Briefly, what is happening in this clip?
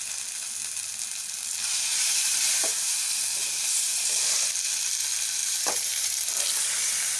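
Masala paste sizzling in a steel kadai as a spatula stirs and scrapes it, knocking against the pan again and again.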